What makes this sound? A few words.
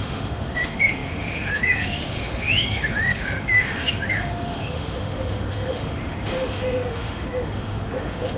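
bird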